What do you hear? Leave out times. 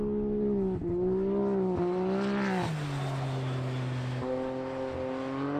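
Can-Am Maverick X3 race side-by-side's three-cylinder engine running hard at high revs.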